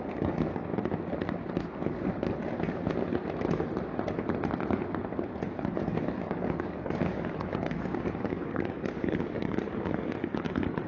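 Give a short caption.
A mass of fireworks rockets and firecrackers going off all over town at once: a continuous din of overlapping bangs and crackles with no let-up.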